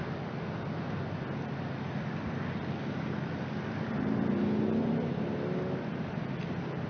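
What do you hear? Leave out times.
Steady outdoor traffic rumble with a low hum.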